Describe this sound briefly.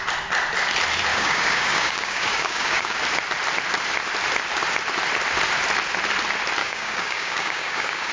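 A quiet hum.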